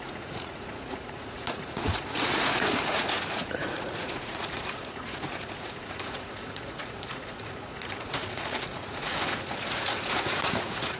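Fabric cat tunnel rustling and crinkling as a kitten scrambles inside it and bats at a feather toy. There is a long burst of rustling about two and a half seconds in, more rustling near the end, and a few sharp taps.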